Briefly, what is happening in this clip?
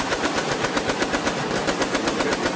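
Sustained automatic gunfire: a rapid, even stream of shots without a break.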